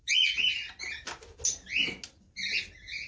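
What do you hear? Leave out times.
Small caged parrots, cockatiels and a red-rumped parakeet, chirping in quick runs of short, high calls.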